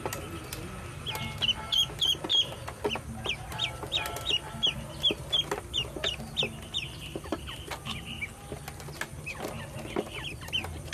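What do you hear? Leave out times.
Ducklings peeping.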